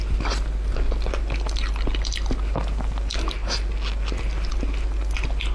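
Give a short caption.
Close-miked eating of soft, ripe durian flesh.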